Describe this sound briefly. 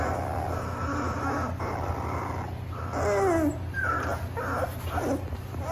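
Three-week-old Labrador retriever puppies squeaking and whimpering while they nurse, many short high calls that rise and fall and overlap one another, over a low steady hum.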